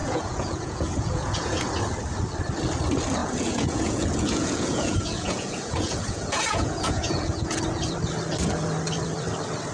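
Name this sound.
hand tools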